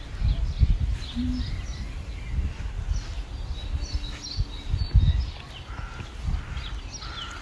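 Small birds chirping in short, scattered calls, over irregular low gusts of wind buffeting the phone's microphone.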